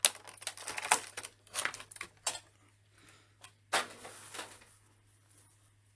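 Clear plastic blister tray crackling and clicking in the hands as a toy accessory is untwisted from it: a run of sharp crackles for about three seconds and a louder rustle about three and a half seconds in, then only a low hum.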